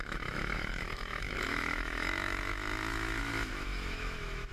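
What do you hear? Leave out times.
350 BSA single-cylinder four-stroke scrambler engine under racing throttle, its pitch rising and falling as the revs change. Heard from a helmet camera, with a steady rush of wind on the microphone and knocks and clatter from the bike over bumps.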